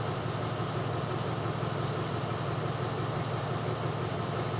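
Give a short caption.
Diesel locomotive engine idling steadily with a low, even hum while the train stands at the platform.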